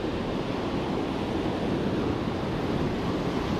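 Surf washing steadily on a beach, with wind buffeting the microphone.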